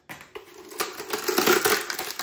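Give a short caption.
PLA 3D-print support material being pulled and snapped off a printed part by hand: runs of dense crackling and sharp snapping, with short pauses between them.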